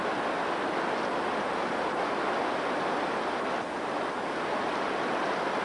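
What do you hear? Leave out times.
Steady rushing of lake waves washing on the shore, with no distinct breaks or impacts.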